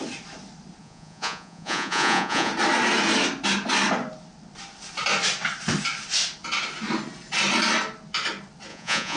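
Sheet steel scraping and rubbing against sheet steel in irregular strokes, some over a second long, as a filler panel is worked into place on a 1932 Ford grille shell and scribed around.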